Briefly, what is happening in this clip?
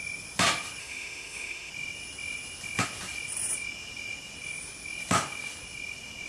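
Crickets chirping steadily in a fast, even pulse.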